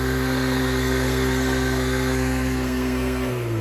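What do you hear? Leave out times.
Kymco Super 8x 50cc scooter engine revved at full throttle with the stock CDI's rev limiter connected.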